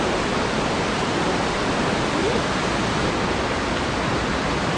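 Steady rushing of a fast mountain river, an even noise without breaks.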